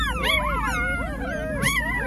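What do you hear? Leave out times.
A litter of day-old puppies crying: many high, wavering squeals and whines, several at once and overlapping, without a break.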